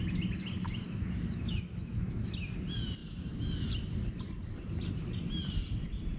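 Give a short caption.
Several birds chirping and calling over and over, with short whistled notes, over a steady low rumble.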